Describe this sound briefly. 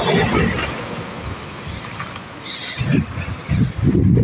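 Street sounds heard while walking along a city street with a phone, with traffic passing.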